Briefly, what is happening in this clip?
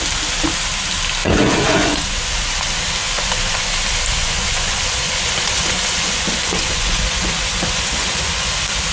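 Chopped onion sizzling steadily in hot oil in a wok-style pan, with a metal spoon clinking and scraping against the pan now and then as it is stirred.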